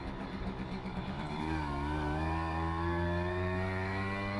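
Simson moped's two-stroke engine running under way. About one and a half seconds in, the engine note dips, then climbs steadily as the moped accelerates.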